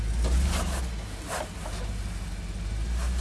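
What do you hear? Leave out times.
Four-wheel drive's engine running at low revs as it crawls over a boulder.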